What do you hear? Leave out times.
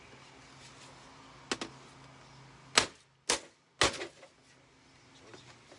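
Hammer blows on a Kenmore canister vacuum cleaner's canister during demolition. There are a few scattered strikes.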